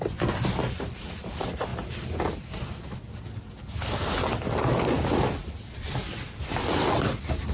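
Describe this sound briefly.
Prayer rugs, fabric and plastic gift bags being handled and unfolded.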